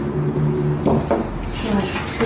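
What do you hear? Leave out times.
Metal palette knives clicking and scraping against each other and the palette as acrylic paint is picked up and mixed, in scattered clusters of sharp clinks. A low, steady droning hum runs underneath.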